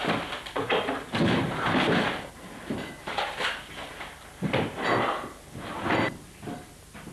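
A series of irregular bumps and rustles from a person moving about close to the microphone, thinning out and fading near the end.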